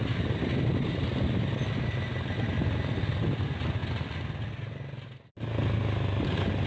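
Motorcycle engine running steadily while riding along a rough dirt track, cutting out abruptly for a moment about five and a half seconds in and then running on.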